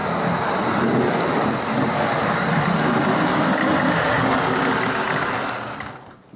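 Bachmann USA class tank model locomotive's electric motor running and its wheels rumbling on the rails as it hauls eight coaches with ease at low controller power. The sound is steady, then dies away near the end.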